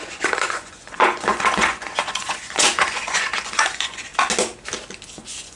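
Product packaging being handled and opened: irregular crinkles, rustles and short clicks of cardboard and plastic wrapping.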